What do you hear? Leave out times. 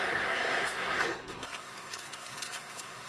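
Bridgeport milling machine running as a twist drill bores holes in a steel angle-plate blank, a steady mechanical run with a faint whine.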